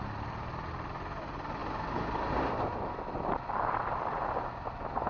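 Motorcycle riding through town traffic, heard from the rider's helmet: steady engine running with road and street noise, getting louder and rougher from about halfway in.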